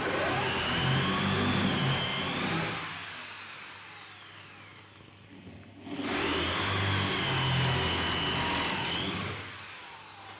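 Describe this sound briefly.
Corded electric drill with a spade bit boring two dowel holes through a wooden jig into the board beneath, in two long bursts with a whine that rises and falls. Earlier, a quick run of sharp knocks on the wood.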